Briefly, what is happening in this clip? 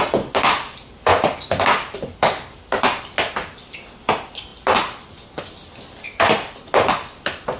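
Hockey stick blade knocking a puck back and forth in stickhandling.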